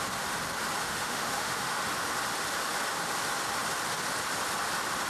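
Heavy rain pouring down onto a swimming pond's water surface, a steady, unbroken rush.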